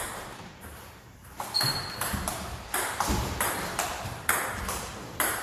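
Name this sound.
table tennis ball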